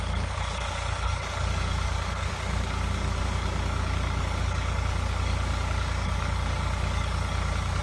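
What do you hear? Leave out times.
Ford 4500 industrial backhoe's three-cylinder engine running steadily at low revs while the front loader's hydraulics lift the bucket.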